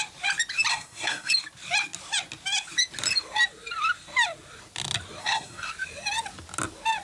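Rolling pin working pasta dough flat on a floured board, giving off a rapid run of short squeaks and creaks with the strokes, many of them gliding up or down in pitch.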